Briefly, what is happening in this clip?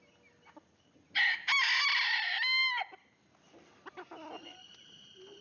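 Chickens clucking in short scattered calls.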